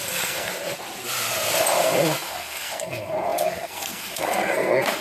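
Small fluffy white dog growling over an oversized rawhide bone, a run of rough, drawn-out growls with short gaps between them.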